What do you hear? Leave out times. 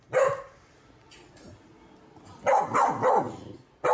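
Dog barking: about sixteen short, sharp, high barks in quick bursts of two to four.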